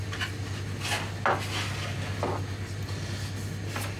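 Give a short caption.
A few sharp, separate knocks and clatters of kitchen utensils and dishes on a chopping board and worktop.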